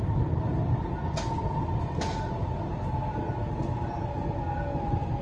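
Interior of an SMRT C151C metro car (Kawasaki & CRRC Sifang) running along the line: a steady rumble of the wheels and running gear with a faint hum, and two sharp clicks under a second apart near the middle.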